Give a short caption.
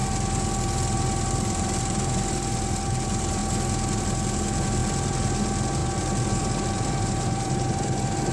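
Sikorsky S-76 helicopter heard from inside the cockpit: a steady high whine over a constant low drone from the engines and rotors, on approach to an offshore rig's helideck.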